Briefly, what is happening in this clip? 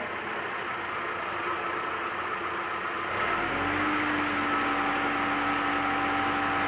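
Tracked remote-controlled aerial lift running, a steady whine over engine noise.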